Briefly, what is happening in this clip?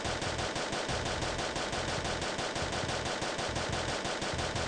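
Machine gun firing continuously in one long unbroken burst of rapid shots.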